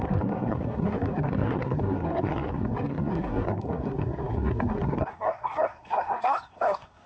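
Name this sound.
dog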